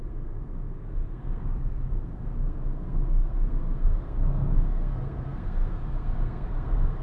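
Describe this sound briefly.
Cabin noise of a Renault ZOE R110 electric car driving at town speed: a steady low tyre and road rumble.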